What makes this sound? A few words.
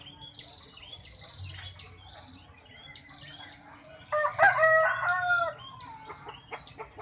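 rooster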